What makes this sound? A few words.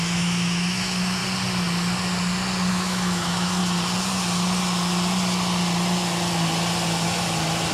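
tractor engine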